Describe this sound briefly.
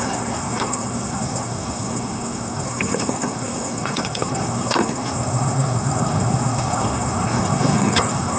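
Plastic engine cover being seated and its plastic push-pins pressed home: about nine sharp clicks and knocks at irregular intervals, over a steady high-pitched background whine.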